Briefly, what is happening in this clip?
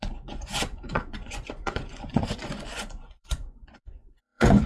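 Sports card packs and their box being handled: bursts of rustling and scraping with sharp clicks and knocks, four bouts with short gaps.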